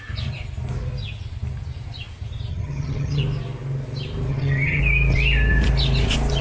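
Small birds chirping, with a warbling phrase about four and a half seconds in, over a low rumble that grows louder in the second half and cuts off suddenly at the end.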